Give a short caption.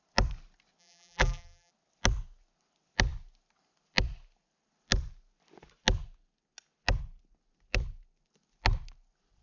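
Heavy Schrade Frontier SCHF37 survival knife, its 7-inch 1095 carbon steel blade chopping into a log.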